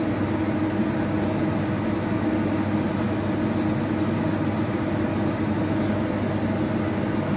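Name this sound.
frying pan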